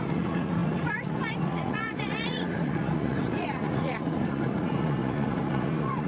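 A steady engine drone, with high voices calling out about a second in and again near four seconds.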